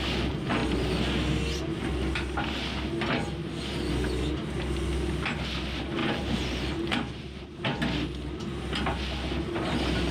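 Doosan DX140W wheeled excavator running while its hydraulics work an SRW14 railway attachment clamped on the rail: a steady engine hum under repeated surges of hiss and several sharp metallic clicks.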